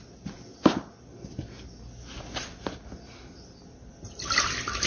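A few light knocks, then about four seconds in, water starts splashing and pouring loudly as feet are rinsed in a plastic basin.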